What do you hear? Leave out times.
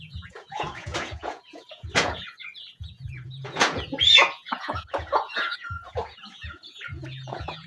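A flock of chickens clucking while they peck at feed, with many short sharp taps.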